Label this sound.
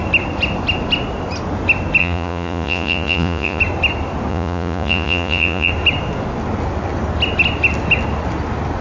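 flycatcher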